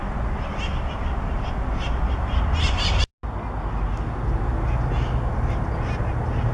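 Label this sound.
parrot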